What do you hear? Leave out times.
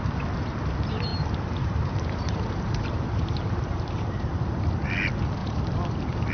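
A flock of ducks calling on a partly frozen pond: scattered short quacks and softer chatter over a steady low rumble.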